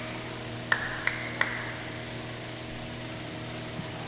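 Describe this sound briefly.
A steady low hum of several tones, with four short sharp smacks that ring briefly in a large hall.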